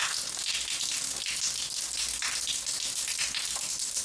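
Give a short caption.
Shower water spraying and splattering in a tiled shower.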